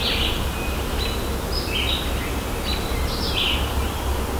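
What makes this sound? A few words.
bird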